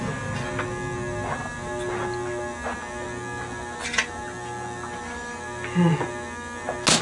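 A steady low electrical hum, then about seven seconds in a single sharp hit, followed at once by a short falling cry and a shorter groan near the end.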